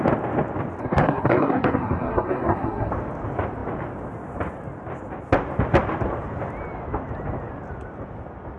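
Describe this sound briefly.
Aerial fireworks shells bursting one after another: repeated sharp booms, each trailing off in an echo, over a steady crackle.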